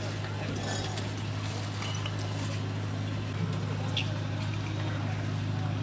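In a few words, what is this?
truck engine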